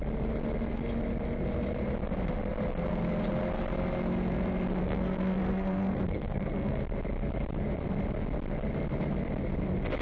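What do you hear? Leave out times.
Volvo 240 rally car's engine running hard, heard from inside the cabin over loud gravel road noise from the tyres. Its strong steady note fades for a stretch and comes back as the load changes.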